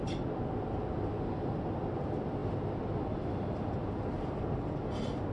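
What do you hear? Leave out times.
Steady roar of engine and airflow noise inside the cabin of a Boeing 787 Dreamliner airliner in flight, with a few faint clicks.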